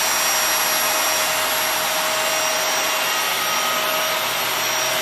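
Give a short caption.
Kenmore Intuition bagless upright vacuum cleaner (Panasonic-built cyclonic model) running on carpet: a steady motor and airflow noise with a high whine. Its level swells and eases slowly as it is pushed about.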